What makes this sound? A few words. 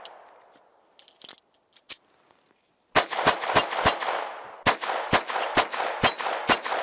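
pistol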